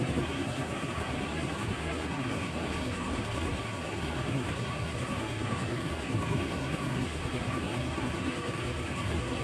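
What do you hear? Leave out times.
Motorboat engine running steadily, heard from on board, with a constant thin whine over a dense low drone and the rush of wind and water.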